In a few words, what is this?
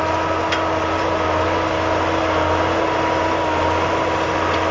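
tractor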